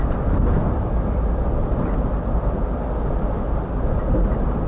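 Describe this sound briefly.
Scania R450 truck heard from inside its cab while driving through town: a steady low engine and road rumble.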